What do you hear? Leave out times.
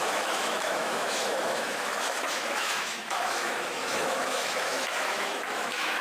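Skateboard wheels rolling with a steady rumble, broken by several sharp clacks of the board hitting the floor.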